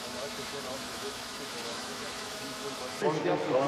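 Steady outdoor background noise with a group of people murmuring indistinctly. A little after three seconds in it cuts to men talking in a large, echoing indoor hall.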